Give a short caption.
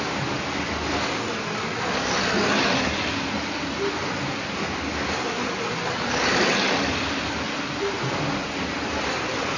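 Slot cars lapping a multi-lane Carrera track.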